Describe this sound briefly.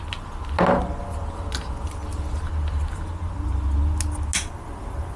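Scissors snipping thick paracord ends: a few short sharp snips.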